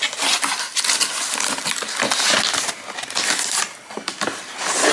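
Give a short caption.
Plastic and paper packaging crinkling and tearing in irregular bursts as it is handled and opened, with a couple of sharp snaps.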